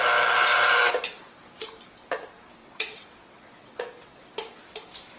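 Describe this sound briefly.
Small electric mini food chopper running in short pulses with a high, steady whirring whine.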